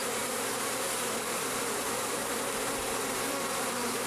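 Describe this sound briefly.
Honeybee swarm buzzing: a steady, continuous hum of many bees flying around and clustering on a swarm trap as the swarm moves into it.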